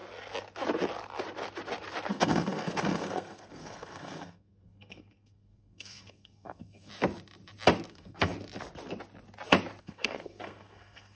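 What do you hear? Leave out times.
Plastic piping bags and balloons crinkling and crackling as they are handled and squeezed out for slime.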